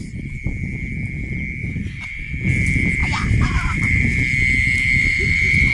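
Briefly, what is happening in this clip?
A steady, unbroken high-pitched chorus of night-calling frogs and insects in a wet field, over the low rumbling and sloshing of someone wading through mud and water with the phone close to the body.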